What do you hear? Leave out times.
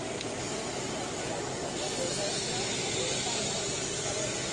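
Indistinct, overlapping chatter of a group of people greeting one another, over a steady background rumble and hiss.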